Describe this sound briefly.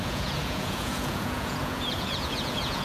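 Outdoor ambience: a steady low rumble.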